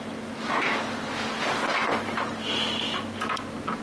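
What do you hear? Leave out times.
A few sharp, separate clicks and taps of a screwdriver bit on the small, flat-headed screws of an M.2 SSD heatsink as they are tightened.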